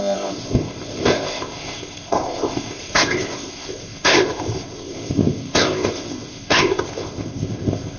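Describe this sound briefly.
Small boiled potatoes frying in butter in a stainless steel pan with a steady sizzle.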